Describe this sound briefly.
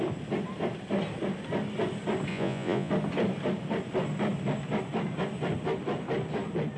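Steam locomotive.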